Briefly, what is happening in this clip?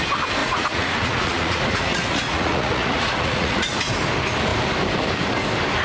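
Intermodal freight train of trailer-carrying flatcars rolling past close by at speed: a steady, loud noise of steel wheels on rail, with a few brief clanks.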